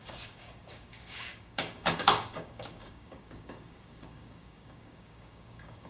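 Small metallic clicks and clatters of a ratchet and a 10 mm bolt as the grille bolts on a Ford Super Duty are taken out. A few light clicks, then a loud short cluster of knocks about two seconds in, and scattered clicks later.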